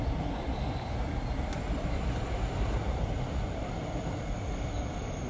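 JR West 223 series 2500 subseries electric train (unrenewed, with Hitachi IGBT inverter) running: a steady rumble of wheels and running gear, with a faint high whine that sets in about one and a half seconds in and slowly falls in pitch.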